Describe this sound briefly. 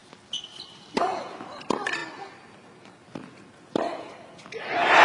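Tennis rally.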